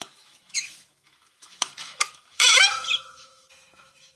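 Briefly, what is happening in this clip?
Lovebirds making short squeaky chirps, with sharp clicks and knocks from the wooden nest box.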